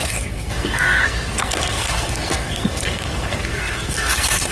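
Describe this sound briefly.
Wet mud and shallow water splashing as a hoop net is pushed and dragged through it, with a few short calls from birds.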